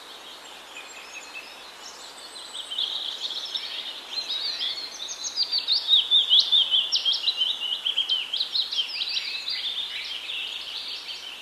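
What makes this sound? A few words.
birds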